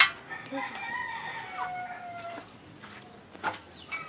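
A rooster crowing once: one long pitched call, about a second in, falling slightly in pitch. A sharp knock comes just before it, and a few softer knocks come near the end.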